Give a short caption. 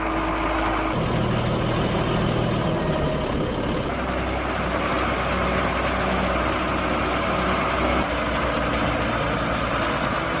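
Heavy diesel tractor engines running steadily, with the engine note changing abruptly several times.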